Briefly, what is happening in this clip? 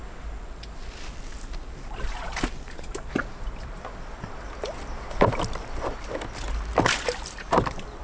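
A bucket on a rope knocking against the walls of a concrete-lined well as it is let down and drawn up, with water splashing and sloshing in it. The knocks come irregularly, a few loud ones standing out.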